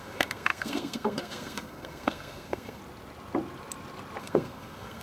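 Irregular light knocks and taps from handling a net and gear in a wooden fishing boat, about a dozen scattered through, thickest in the first two seconds.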